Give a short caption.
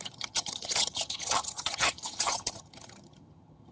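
Trading cards being handled by hand: two light clicks.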